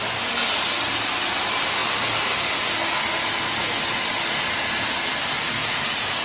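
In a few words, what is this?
floor scrubber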